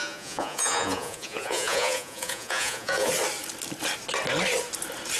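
Cubes of raw beef being stirred and tossed in a nonstick wok-style frying pan with a metal spoon and a wooden spatula: repeated scrapes and light clinks of the utensils against the pan.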